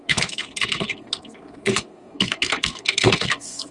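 Computer keyboard typing in short runs of keystrokes with brief pauses between them.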